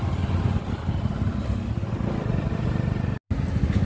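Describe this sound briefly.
A vehicle engine running steadily with a fast, even low rumble.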